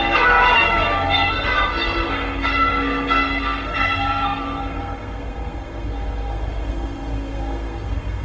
Soundscapes > Urban
Celebratory Greek Orthodox church bells are ringing at a slow pace. Some phasing is audible due to distance and weather conditions.